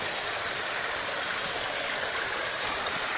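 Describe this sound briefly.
Shallow creek water rushing steadily over a smooth bedrock chute, heard close to the water.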